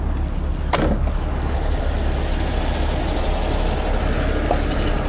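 Heavy rotator tow truck's diesel engine running steadily to power the boom during the lift, with a short falling squeak about a second in.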